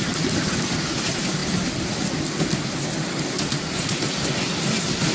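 Riding on a miniature railway train: the steady running rumble of the wheels on the track, with a few sharp clicks along the way. Near the end comes a short, steady pitched tone.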